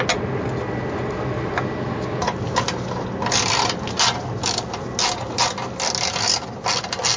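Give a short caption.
Hand ratchet clicking in quick runs of strokes as it drives in the bolts of the protective shield over a truck's DEF dosing pump.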